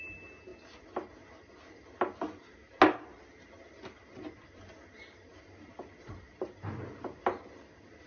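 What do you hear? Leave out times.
Irregular knocks and thuds of a wooden rolling pin and yeast dough on a floured wooden board as the dough is rolled out, turned and shaped by hand.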